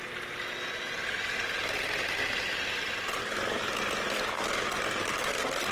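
KitchenAid Professional 9 electric hand mixer running, its beaters whipping heavy cream in a ceramic bowl, the cream close to holding its form. The whir grows louder and rougher about one and a half seconds in, with a scatter of sharp clicks in the last couple of seconds.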